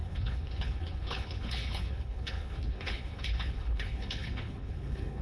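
Scattered small clicks and ticks, about two a second and irregular, from a plastic tint install tool and window film being worked behind the rubber gasket of a UTV door window, over a faint steady hum.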